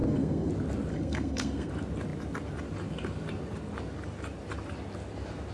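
Close-up chewing and mouth smacking with scattered short clicks, as a person eats rice and squid adobo by hand. A louder low rumble dies away in the first second.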